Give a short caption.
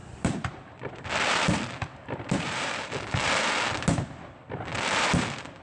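A 2-inch, 50-shot consumer firework cake firing in a steady run.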